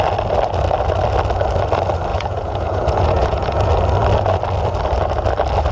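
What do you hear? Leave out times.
Electric skateboard riding offroad: its wheels rumble steadily over dirt and grass. A faint motor whine rises and falls in pitch with speed.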